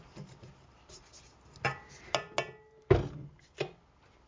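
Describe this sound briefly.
A spatula scraping dough down the sides of a stainless steel mixing bowl in irregular rubbing strokes, with occasional clicks against the metal.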